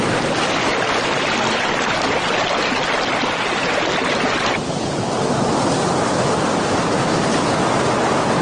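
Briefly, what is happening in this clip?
Ocean surf: waves breaking and washing onto the shore in a steady rush.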